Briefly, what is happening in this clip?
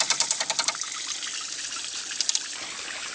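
Muddy pond water splashing and trickling around a person wading and working in it, with frequent short knocks and clicks of bamboo slats being handled.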